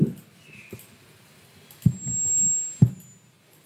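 Dull, low thumps from someone moving and handling things at an altar, three of them about a second apart in the second half, with a thin high whine between the last two.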